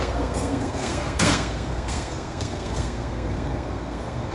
Cl., Bogotá, Colombia - MARKET D1 - STREET 166 - TUESDAY 4:30PM
Market D1, in the afternoon. You can hear the sound of the cash registrer, people talking and walking, you can occasionally hear the cars passing outside. There are knocks from the organizers of the place in the background. Sound of coins and cash register. The falling of a coin sounds and finally, the sound of packaging.